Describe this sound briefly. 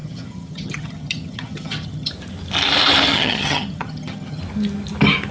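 Seafood shells being handled and cracked at the table.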